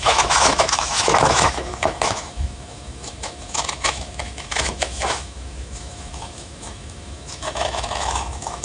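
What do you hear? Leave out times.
Scissors cutting paper.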